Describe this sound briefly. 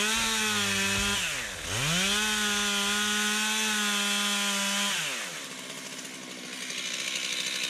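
Stihl MS 441 two-stroke chainsaw at full throttle cutting a fallen tree, its pitch sagging again and again as the chain bites into the wood.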